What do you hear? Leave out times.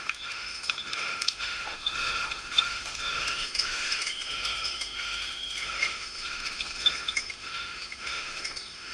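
Small metal bells jingling and clinking without a break, several bell tones ringing together.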